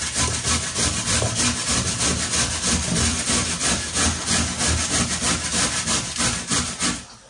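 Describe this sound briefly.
Hand food preparation at a kitchen counter.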